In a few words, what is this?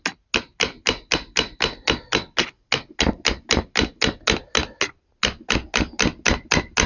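hammer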